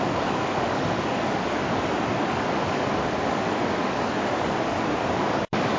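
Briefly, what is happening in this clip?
A swollen, monsoon-flooded river rushing over rapids.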